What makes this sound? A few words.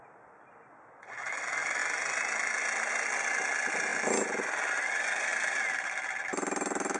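jackhammer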